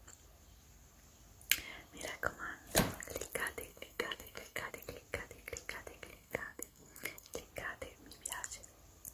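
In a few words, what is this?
hand rubbing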